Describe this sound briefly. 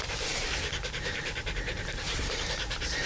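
A dog panting rapidly and steadily, winded from running alongside a mountain bike on the trail.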